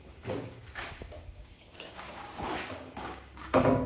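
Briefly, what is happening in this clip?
Ceramic floor tiles and tiling tools being handled.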